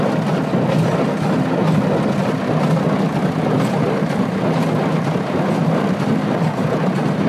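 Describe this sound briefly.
Bamford BL30 small square baler working behind a Fordson Major tractor.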